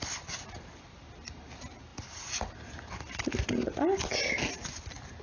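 Pokémon trading cards and a foil booster-pack wrapper being handled: scattered faint rustles and sharp clicks, one sharper click a little under two and a half seconds in, with a brief faint murmur around the middle.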